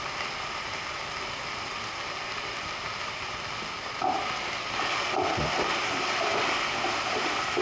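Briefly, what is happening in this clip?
Sliced potatoes frying in oil in a pan, a steady sizzle.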